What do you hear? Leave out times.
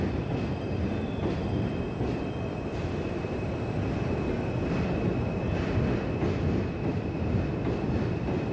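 NYC Subway R160B train pulling into a station and slowing to a stop: a steady rumble of wheels on rail.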